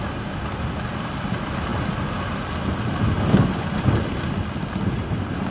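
Wind buffeting the microphone as a steady low rumble, with two louder thumps about three and a half and four seconds in.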